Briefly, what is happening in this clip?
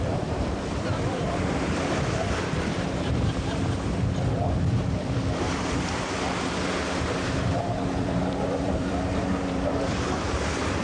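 Racing powerboat engines and a low-flying helicopter tracking them, heard as a steady drone with several held tones, under heavy wind noise on the microphone and the wash of the sea.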